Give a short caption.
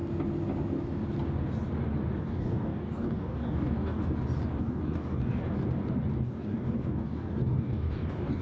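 Class 221 Voyager diesel train running with a steady low rumble.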